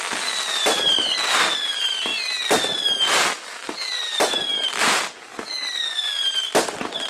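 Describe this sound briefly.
Fireworks going off in a rapid barrage of aerial bursts.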